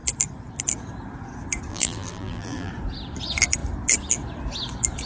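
Balisong (butterfly knife) being flipped: about ten sharp clicks of its handles and blade knocking together, irregularly spaced. Faint bird chirps are heard behind them.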